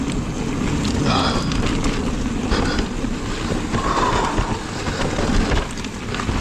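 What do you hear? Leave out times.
Mountain bike rolling along a dirt singletrack.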